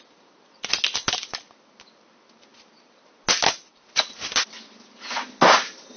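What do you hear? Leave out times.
Quick bursts of sharp clicks and snaps as aluminium foil insulation is pressed and fastened onto a half-round wooden lid with a small hand tool, with short quiet gaps between the bursts.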